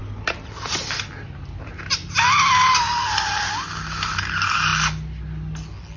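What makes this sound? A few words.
balloon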